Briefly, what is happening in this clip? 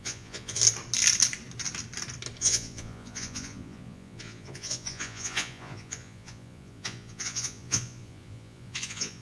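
Clay poker chips clicking in quick irregular runs as a player riffles and fingers a stack at the table, over a low steady hum.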